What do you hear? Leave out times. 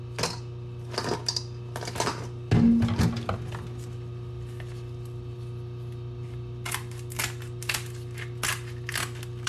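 Cooked lobster tails and snow crab legs being cracked and pulled apart by hand over a stainless steel bowl: a scattered series of sharp cracks and clacks of shell.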